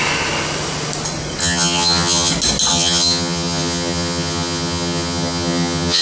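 A quick run of about a dozen light clinks, starting about one and a half seconds in and lasting under two seconds: a paintbrush being rattled and tapped against a glass jar of solvent as it is rinsed between colours. Before it comes a soft, brief rustle.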